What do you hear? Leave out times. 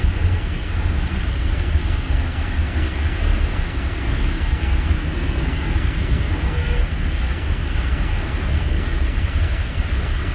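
Cabin noise of a Boeing 787-8 on its landing rollout: a loud, steady low rumble from the General Electric engines and the wheels on the runway.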